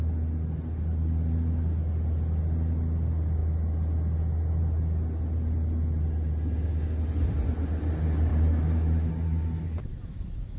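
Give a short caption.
Steady helicopter engine and rotor noise heard from inside the aircraft.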